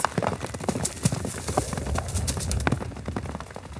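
Bison hooves clattering and thudding in quick, irregular strikes as the animals run out of a livestock trailer onto the ground.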